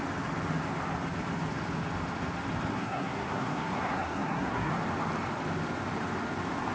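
A steady low engine hum under an even background hiss, with no changes in level.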